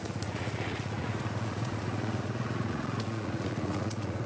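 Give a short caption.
Arctic Cat ATV engine running at low speed while the quad pushes through thick brush, with scattered snapping and scraping of branches and twigs against it. The engine grows gradually louder as the ATV approaches.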